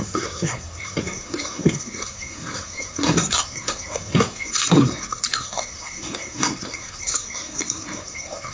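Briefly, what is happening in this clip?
Close-miked chewing and wet mouth sounds of a person eating rice with tomato chutney by hand, with soft squishes and clicks as fingers mix rice on the plate. A faint steady high whine sits underneath.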